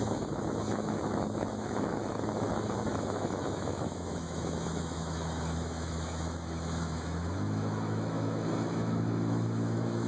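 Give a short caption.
Personal watercraft engine running underway with wind noise on the microphone.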